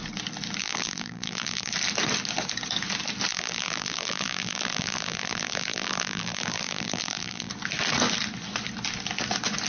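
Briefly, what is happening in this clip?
Plastic poly mailer bag crinkling and tearing as it is cut and pulled open.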